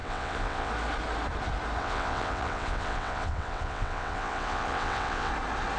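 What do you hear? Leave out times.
Car driving at steady speed on a paved road: a continuous rumble of tyre and road noise mixed with wind noise.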